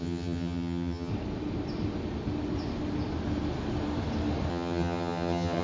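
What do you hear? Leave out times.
Passenger train running, heard from an open coach doorway: steady wheel-on-rail rumble with a broken low hum and a few faint ticks.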